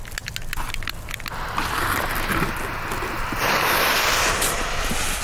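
Fuse of a Funke Nishiki Kamuro fireworks battery being lit: a quick run of sharp clicks in the first second and a half, then a hissing, crackling burn that swells about three and a half seconds in as the fuse catches and sprays sparks.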